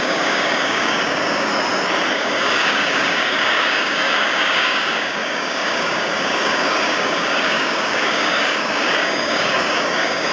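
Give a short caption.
Handheld gas torch burning with a steady loud hiss, its flame played on the hot cylinder of a running Stirling engine.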